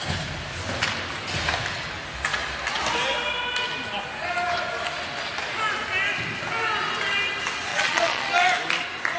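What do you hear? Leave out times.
Ice hockey game in an indoor rink: voices and shouts from players and spectators throughout.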